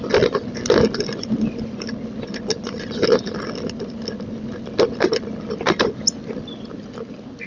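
Bicycle rattling as it rolls over the joints and cracks of a concrete-slab path: irregular sharp clicks and clatters over a steady low rumble of the tyres, dying down near the end.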